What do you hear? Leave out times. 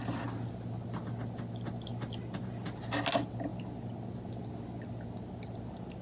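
Porcelain teaware clinking and tapping as it is handled: a few separate sharp clinks.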